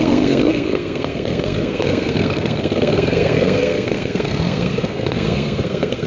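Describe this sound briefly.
Trials motorcycle engine running on and off the throttle, its pitch rising and falling in short blips as the bike picks its way down a rocky trail, with occasional knocks from the bike over rocks.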